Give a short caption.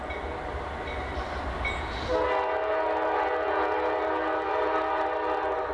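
Railroad grade-crossing warning bell ringing rapidly and steadily.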